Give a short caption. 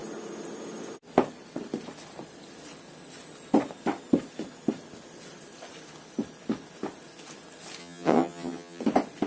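Hand working flour into soft, sticky yeast dough in a plastic bowl: irregular wet squelches and slaps, some in quick runs.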